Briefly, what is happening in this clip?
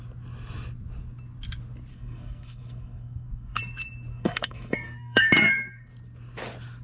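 Metal hand tools clinking.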